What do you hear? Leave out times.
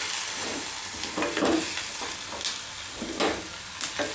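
Chicken frying in masala in an aluminium pressure cooker, a steady sizzle, while a spatula stirs it, scraping and knocking against the pot.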